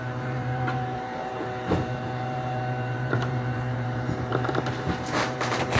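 Low, steady electrical mains hum with a few faint clicks.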